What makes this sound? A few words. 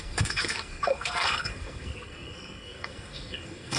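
handling noise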